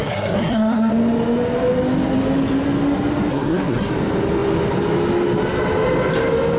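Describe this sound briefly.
Interior of a C751B metro train accelerating away from a station.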